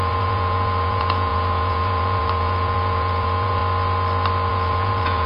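Steady electrical mains hum picked up by the recording microphone, with evenly spaced whining overtones above it. About four faint clicks over it, mouse clicks as a shape is drawn.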